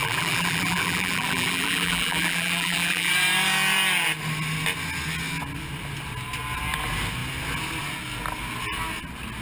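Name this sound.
car engine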